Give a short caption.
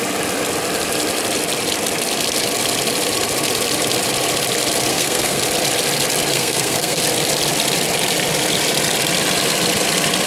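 1978 Maytag LA806 top-load washing machine filling its tub with warm water for a large load.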